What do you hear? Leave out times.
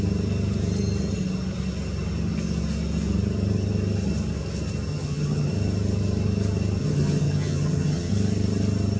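Steady low drone of a running engine, holding the same pitch throughout, with a faint steady high whine above it.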